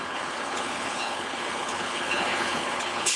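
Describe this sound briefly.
NJ Transit GP40PH-2B diesel locomotive, an EMD 16-645 two-stroke, running steadily while standing still.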